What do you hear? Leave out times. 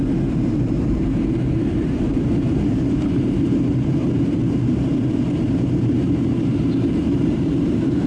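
Steady low roar inside the cabin of a Boeing 737-700 in descent: rushing air along the fuselage together with the drone of its CFM56-7B engines, unchanging throughout.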